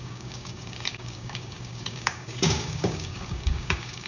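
An egg frying in hot oil in a pan, a steady sizzle, with a few sharp clicks and knocks over it, the loudest a little past halfway.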